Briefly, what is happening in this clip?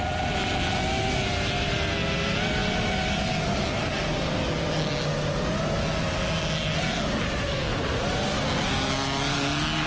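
Loud, continuous motor noise in several pitches that waver up and down without a break, rising and falling with the throttle.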